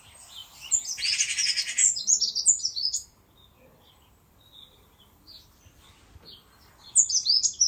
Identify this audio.
Soundscapes > Nature
Bird sound
Birds in Calanques National Park (France).
Calanques, animal